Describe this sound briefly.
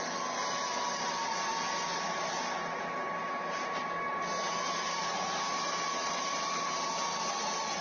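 Metal lathe running with a boring bar cutting in the eye of a Fiat 640 tractor's hydraulic lift arm.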